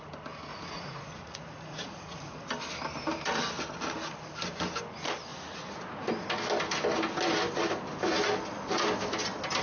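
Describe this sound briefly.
Clicks, knocks and rattles of hands working wiring and connectors in an aluminium diamond-plate battery box.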